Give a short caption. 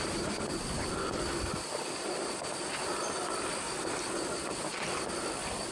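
Footsteps climbing stone steps.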